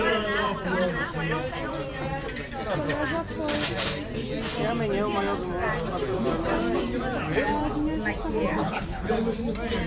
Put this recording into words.
bar at Praça dos Poveiros at night